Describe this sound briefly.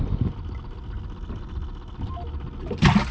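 Low steady rumble of wind and water around a small boat.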